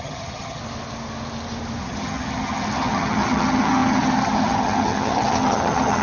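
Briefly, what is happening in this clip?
A motor vehicle driving past.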